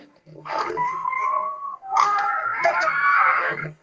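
Distant voices screaming and shouting in a replayed phone video of a crowd, heard through a video call. There are two wavering, drawn-out cries, the second beginning about two seconds in.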